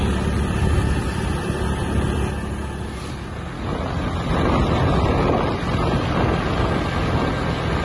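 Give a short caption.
A vehicle's engine running steadily on the move along a road, with wind rushing over the microphone.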